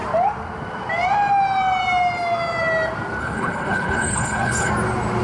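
Siren giving two short rising whoops, then a sharp rise into one long wail that falls slowly for about two seconds. Under it runs the steady low rumble of a large motorcoach engine passing.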